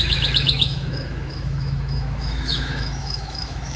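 Outdoor birdsong: a songbird's fast trill falling in pitch for about the first second, then a thin high note repeated two or three times a second, with one short downward call near the end.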